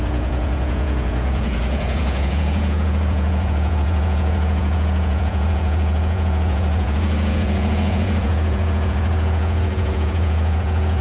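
Ursus 1214 tractor's six-cylinder turbo diesel engine running steadily under load while pulling a plough through the soil, heard from inside the cab. About two seconds in, the engine note shifts and grows slightly louder.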